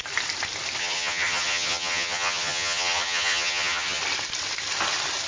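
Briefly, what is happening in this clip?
Sliced onions, whole chillies and cumin seeds sizzling in hot oil in a nonstick karahi, stirred with a silicone spatula.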